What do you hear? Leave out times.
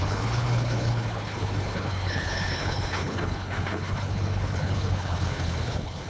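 Large farm tractors' diesel engines running under load while rolling and compacting a silage clamp, the engine note rising and falling a few times.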